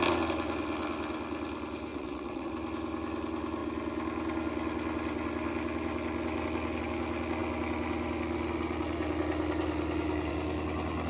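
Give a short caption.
Ford Mustang GT 5.0 V8 cold start through a Corsa Extreme cat-back with a double X pipe: the starter cranks briefly.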